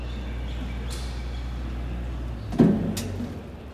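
GMG electric slab scissor lift lowering its platform: a steady low hum from its hydraulics that stops short about two and a half seconds in, followed at once by a single clunk and a lighter click.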